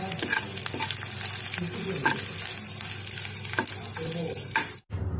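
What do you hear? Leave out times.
Chopped garlic sizzling in hot oil in a pan and being stirred with a metal spoon: a steady hiss with fine crackles.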